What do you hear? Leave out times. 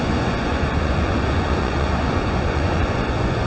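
The Rhine Falls rushing loudly, a steady roar of falling water close to the microphone.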